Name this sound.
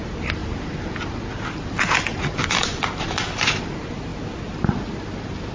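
knife cutting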